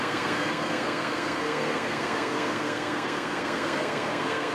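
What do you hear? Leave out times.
CAT 336F long-front demolition excavator with its Cat C9.3 diesel engine running steadily, with a steady whine over the engine noise.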